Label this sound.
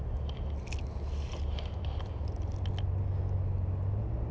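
fishing reel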